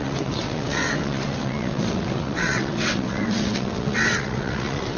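Crows cawing, several short harsh caws roughly a second apart, over a low steady hum.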